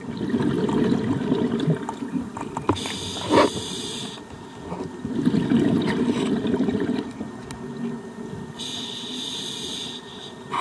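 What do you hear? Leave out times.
Scuba diver breathing through a regulator underwater: a hissing inhalation.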